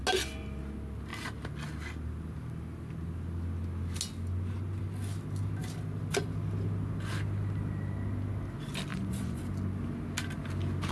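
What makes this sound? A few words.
power tool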